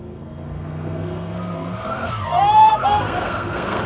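Turbocharged LS1 V8 in a 1983 Holden WB ute pulling hard in a drift, its note climbing steadily. About two and a half seconds in, the tyres break into a loud squeal as the car slides sideways, smoking the tyres.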